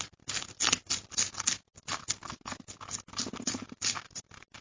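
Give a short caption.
Two guinea pigs biting and chewing a fresh celery stalk close to the microphone.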